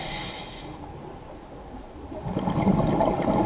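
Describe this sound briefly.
A scuba diver breathing through a regulator.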